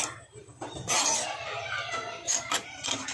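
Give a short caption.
A metal spoon scraping and clinking against a stone mortar (cobek) as mango strips are stirred into chilli sambal, in a run of short, irregular scrapes and taps.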